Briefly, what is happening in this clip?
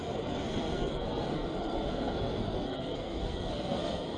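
Sea surf washing and foaming, with wind buffeting the microphone: a steady rushing noise with no break.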